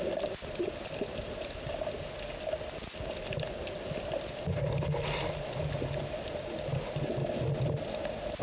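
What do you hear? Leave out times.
Underwater ambience picked up by a submerged camera on a shallow coral reef.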